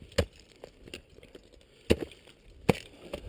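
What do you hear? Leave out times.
Ice axes and crampons striking and biting into waterfall ice, a string of irregular sharp hits with scraping and crunching between them.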